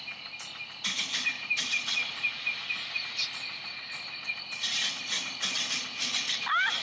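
Night insect chorus: a steady, rapidly pulsing cricket-like chirping. Several short bursts of rustling come through it, and a few quick sliding high notes sound near the end.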